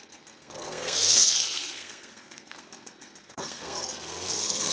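Petrol string trimmer engine revving up and falling back, then revving up again about three and a half seconds in and staying at speed.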